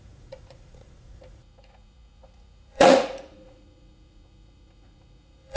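Two sharp hammer taps on a center punch, about three seconds apart, each with a brief metallic ring, punching hole centers for a rack latch in a snowmobile tunnel.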